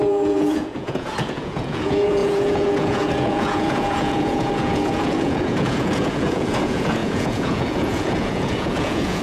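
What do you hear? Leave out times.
Horn of a Montreal Locomotive Works RS18u diesel locomotive sounding a short blast.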